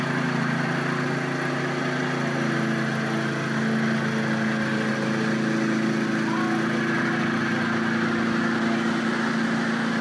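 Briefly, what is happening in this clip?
Small single-cylinder engine of a walk-behind gas lawn mower running steadily while the mower is pushed across the grass cutting, its level rising and falling slightly as it moves.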